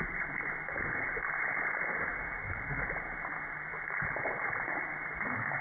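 Thin stream of water from a garden hose splashing into a puddle on concrete while a corgi laps and snaps at it: faint, irregular small wet splashes and clicks.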